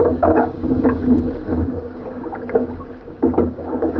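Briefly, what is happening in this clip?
Weta trimaran planing fast through choppy water: a steady rush of water along the hull, broken by frequent sudden splashes of spray.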